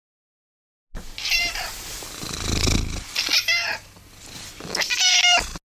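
Domestic cat meowing three times in short, high calls, the last the loudest, with a low rumble in between.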